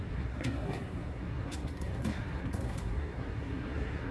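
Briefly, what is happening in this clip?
Two cats chewing dry kibble, with a few short sharp crunches and clicks, over a steady low rumble.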